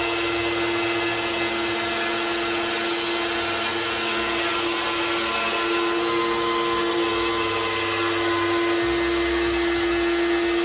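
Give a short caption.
DeWalt compact router running at a steady high pitch while cutting walnut plywood door panels, routing hinge-cup holes and semicircular handle cutouts.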